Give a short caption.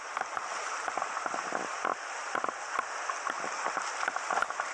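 Shallow river riffles rushing and splashing over rocks: a steady rush with many small, sharp ticks of water close by.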